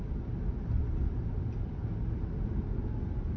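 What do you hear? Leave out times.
Steady low road and tyre noise heard inside the cabin of an electric Tesla driving on a freeway.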